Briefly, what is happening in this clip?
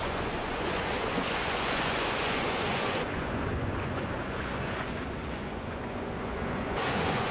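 Small surf waves washing up the beach, with wind rumbling on the microphone.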